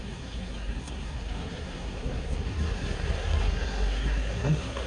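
Steady low rumble of a running vehicle, with a few faint clicks.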